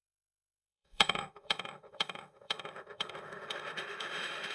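Coins dropping: after about a second of silence, five single metallic clinks land about half a second apart, then a continuous shower of coins jingling.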